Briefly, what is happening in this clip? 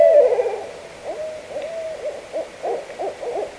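A pair of barred owls hooting in a duet.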